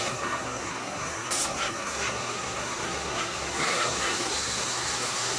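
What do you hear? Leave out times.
Steady whir of a Tsugami B018B-III Swiss-type CNC lathe running under power.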